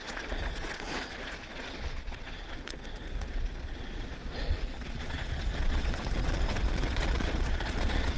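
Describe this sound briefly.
Downhill mountain bike ridden fast on a dirt trail: steady tyre and trail noise with scattered sharp rattles and knocks from the bike.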